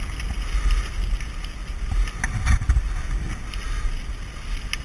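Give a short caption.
Mountain bike rolling along a gravel forest trail: a steady low rumble of tyres on the dirt, broken by scattered sharp knocks and rattles as the bike goes over bumps, a few of them standing out.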